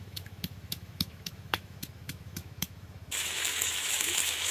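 A run of sharp, evenly spaced ticks, about three a second, over a quiet background; then, about two-thirds of the way in, chicken pieces in masala start sizzling as they fry in an aluminium pot over a wood fire.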